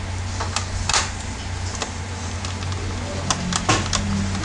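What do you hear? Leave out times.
Scattered small clicks and taps of a screwdriver and hands handling a laptop's plastic bottom case.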